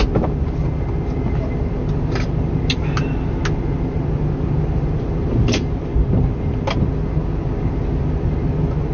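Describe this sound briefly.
A 1-ton refrigerated box truck's engine idling, heard from inside the cab as a steady low hum with a few sharp clicks and knocks.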